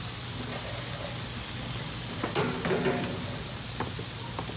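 Marinated chicken pieces sizzling on the hot grates of a gas barbecue grill, a steady hiss. Metal tongs click sharply against the grate about two and a half seconds in, with smaller clicks after and another near the end, as pieces are set down.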